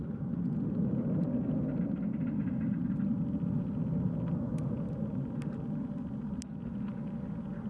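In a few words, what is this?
jet engine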